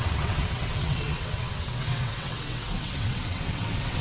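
Steady low background rumble with an even hiss and a faint high whine, without any distinct events.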